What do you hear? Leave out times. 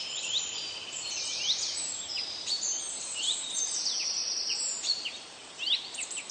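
Birds chirping.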